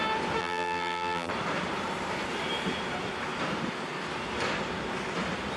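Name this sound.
train horn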